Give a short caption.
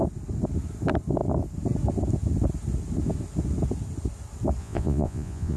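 Wind buffeting the microphone outdoors: a gusty, uneven rumble with rustling that rises and falls throughout.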